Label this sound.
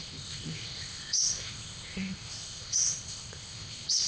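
bird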